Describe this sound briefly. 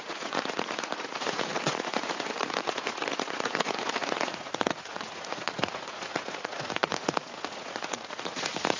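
Heavy rain falling steadily, with many individual drops striking close by as sharp ticks.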